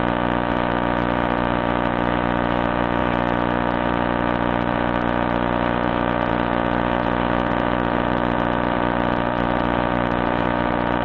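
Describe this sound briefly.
Steady electrical buzz on the FPV video link's audio: a constant hum made of many evenly spaced tones that never changes. The plane's motor is stopped, drawing only 0.3 A.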